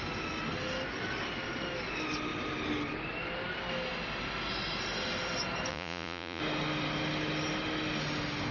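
Engine and hydraulics of a log-loading crane running steadily, with whining tones that slowly rise and fall in pitch as the crane lifts and swings a log.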